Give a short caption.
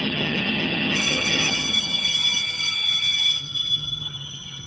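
Dance performance soundtrack of sustained, screeching high tones over a noisy wash, like squealing metal.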